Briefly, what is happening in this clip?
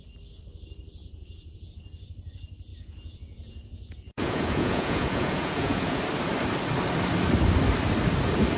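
A tall waterfall's steady rush of falling water plunging into a pool.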